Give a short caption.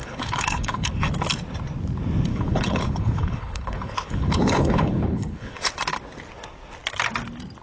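Wind buffeting a helmet-camera microphone, with metallic clinks and rattles from the spiral armour rods and suspension-clamp hardware of an overhead-line earth wire as they are worked loose by hand.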